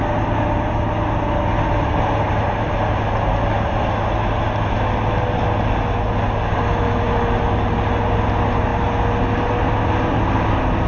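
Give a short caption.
Mercedes-Benz Actros truck driving on the road: its diesel engine runs with tyre and road noise.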